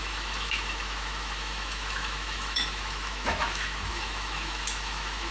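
Squash fritters sizzling in a small pot of deep-frying oil, a steady crackling hiss with a few light clicks scattered through it.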